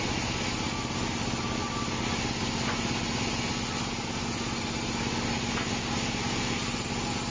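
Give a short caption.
A band sawmill runs with a steady mechanical drone while the blade cuts pine (Pinus merkusii) logs and slabs.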